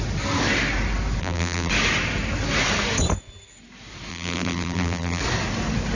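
Steady background noise with a sharp metallic click and a brief high-pitched ring about three seconds in, after which the sound cuts out suddenly for nearly a second before the noise resumes.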